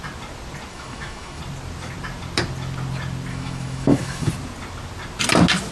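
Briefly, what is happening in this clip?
A few sharp plastic clicks and snips as side cutters nip a small part from a plastic model-kit sprue.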